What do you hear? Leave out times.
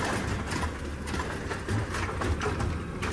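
Peterbilt 320 automated side-loader garbage truck's natural-gas engine running as its lift arm works a recycling cart.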